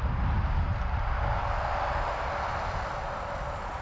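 Wind rumbling against the microphone over a steady mid-pitched hiss, slowly easing off.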